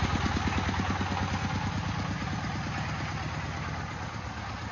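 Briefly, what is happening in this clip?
Single-cylinder diesel engine of a loaded công nông farm truck running as it drives slowly, with an even beat of firing strokes.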